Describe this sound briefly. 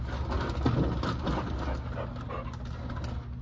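A young dog panting, with soft footsteps and scattered light clicks as dog and handler walk across the floor.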